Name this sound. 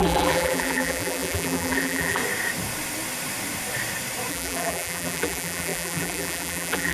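train wagon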